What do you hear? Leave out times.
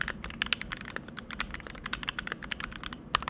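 Steady typing on a KBD67 MkII mechanical keyboard with a brass plate, c³ Fierce Girl switches lubed with Krytox 205g0 and filmed, GMK keycaps, Durock stabilizers and case foam.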